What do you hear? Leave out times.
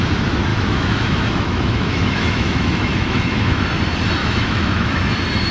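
Steady loud whirring of a multirotor drone's motors and propellers, with faint thin high whining tones that drift in pitch.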